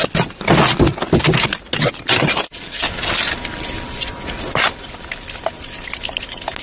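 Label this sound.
electric drill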